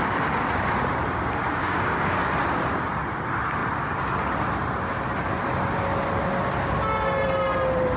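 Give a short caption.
Continuous freeway traffic: steady tyre and engine noise from many lanes of cars and trucks.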